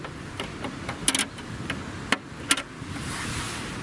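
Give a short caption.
Small plastic toys and hard balls being handled and set down on stone.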